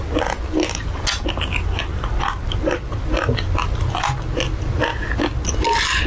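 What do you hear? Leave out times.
Close-miked chewing of uncooked basmati rice.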